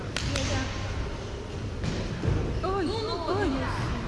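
Futsal ball struck twice in quick succession with sharp, echoing smacks in a large sports hall, then a rapid run of short squeaks from players' shoes on the court floor over the hall's background noise.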